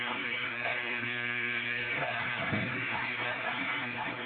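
Electric hair clippers running with a steady buzz as they cut hair along the side of the head.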